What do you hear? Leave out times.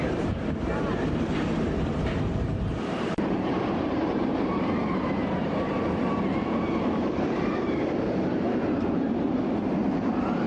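Steel inverted roller coaster train running along its track, a loud steady roar, with people's voices and yells over it.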